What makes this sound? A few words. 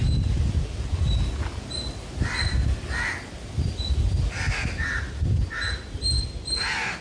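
crow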